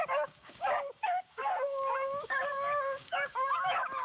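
A pack of beagles bawling and yelping all at once, many overlapping drawn-out cries with no break. The hounds are crowded around a downed cottontail rabbit.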